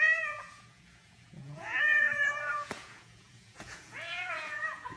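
A cat meowing: three drawn-out meows about two seconds apart, each rising and then falling in pitch.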